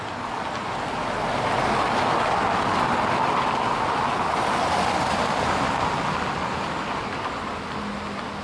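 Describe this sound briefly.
A car driving past close by on a cobbled street.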